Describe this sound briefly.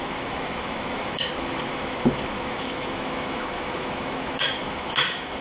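Metal spoon and fork clinking against ceramic bowls while eating: a few separate clinks.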